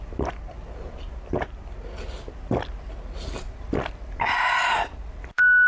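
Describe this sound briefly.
A person drinking canned yellow peach syrup straight from the can.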